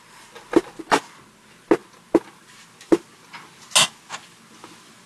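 Scattered sharp clicks and taps as a cable plug is fitted and secured into the back panel of a wooden subwoofer, about seven in all, irregularly spaced, the loudest about four seconds in.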